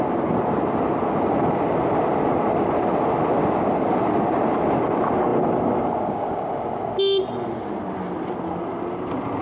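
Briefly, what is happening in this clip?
Motorcycle running at road speed in traffic, its engine mixed with steady wind rush.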